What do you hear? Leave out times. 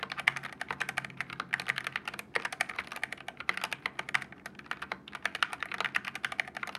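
Fast, continuous typing on a Tecware Phantom Elite full-size mechanical keyboard.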